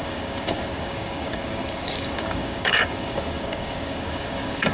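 Metal hand tools handled and set down on stone paving: a short clatter about three seconds in, when a pair of locking pliers is put down, and a sharp click near the end, over a faint steady background.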